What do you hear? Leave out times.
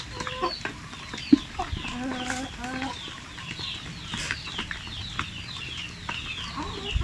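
A flock of Barred Plymouth Rock chickens clucking and calling while they feed, with a few short pitched squawks and many quick clicks of beaks pecking the ground.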